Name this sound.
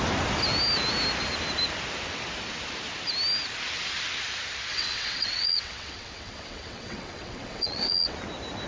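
waves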